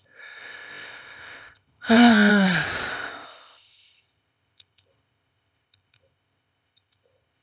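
A woman draws a breath and lets out a long, audible sigh that falls in pitch as it fades: impatience while the connection dialog fails to find the server. Then come three pairs of light computer-mouse clicks about a second apart.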